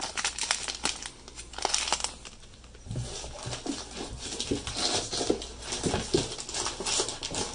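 Clear plastic repack bags of trading cards crinkling and rustling as they are handled, with scattered soft taps and clicks.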